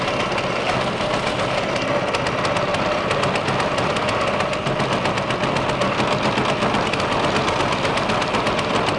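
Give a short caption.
Long-tail mud motor running loud and steady with a rapid, rattling exhaust beat, under load towing a swamped bass boat on a line.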